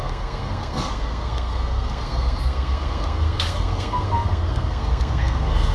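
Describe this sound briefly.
Double-decker bus's Cummins L9 six-cylinder diesel engine heard from inside on the upper deck as the bus pulls away from a junction.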